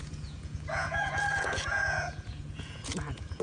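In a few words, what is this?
rooster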